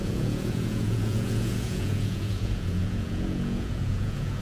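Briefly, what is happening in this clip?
A motor vehicle's engine running close by on a wet street.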